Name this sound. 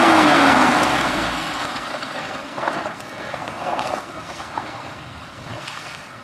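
SUV engine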